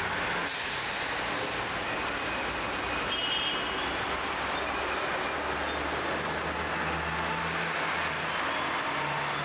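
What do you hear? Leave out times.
Street traffic on a Hong Kong Island tram route, with double-deck trams and buses: a steady rumble and rattle of vehicles running.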